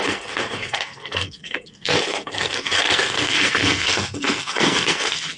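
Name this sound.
plastic wrap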